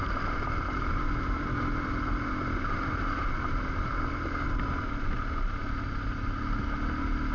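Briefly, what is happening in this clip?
BMW R1150GS Adventure's flat-twin boxer engine running steadily at a constant pace on a gravel track, mixed with steady wind and tyre noise.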